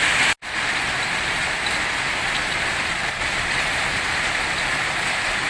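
Steady rain falling on the ground and surfaces, an even hiss. It cuts out for an instant about half a second in, then carries on slightly quieter.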